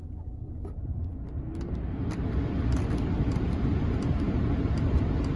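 2021 Cadillac XT5's climate-control blower fan spinning up, just switched on: the rush of air from the vents grows louder from about a second in and holds steady from about two and a half seconds in. A few light clicks of the touch controls sound over it.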